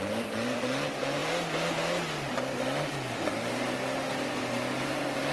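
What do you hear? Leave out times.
Engine of a hot-rodded racing tractor running hard, its pitch rising and falling in several sweeps as it accelerates and eases off.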